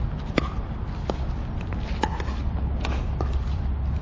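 Pickleball paddles striking a hollow plastic ball in a rally: a string of sharp, ringing pocks roughly one a second, over a steady low rumble.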